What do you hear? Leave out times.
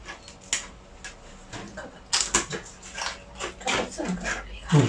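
Cutlery on a metal serving tray and dishes during a meal: scattered light clicks and taps.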